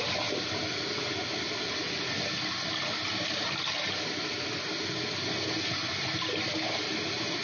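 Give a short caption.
Bathroom sink faucet running steadily while hands scoop and splash the water onto a face, with small splashes now and then: a cool-water rinse to wash off face cleanser.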